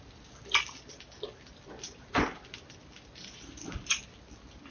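Mouth sounds of eating corn on the cob: three short wet clicks as the kernels are bitten and chewed, about a second and a half apart, over near silence.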